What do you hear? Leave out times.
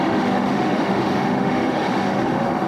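Interior running noise of an E233-1000 series electric train, heard inside motor car MoHa E233-1226: a steady hum from the traction motors and inverter over the rolling of wheels on rail.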